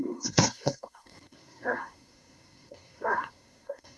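Two short, faint dog barks about a second and a half apart, from a dog in the background of a video-call participant, after the tail of a laugh.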